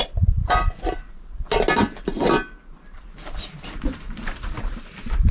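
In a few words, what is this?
cookware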